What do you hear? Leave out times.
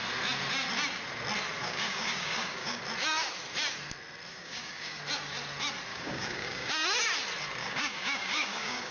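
Traxxas Slayer nitro RC truck's small TRX 3.3 glow engine revving hard several times as the truck is driven about, each rev a rising high-pitched whine, over a steady buzz of the engine.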